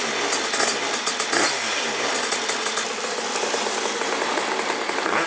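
Simson 50 cc two-stroke moped engine of a Krause Duo running at idle, its pitch dipping and rising a couple of times. It runs with its exhaust freshly cleared of a rag that had been blocking it.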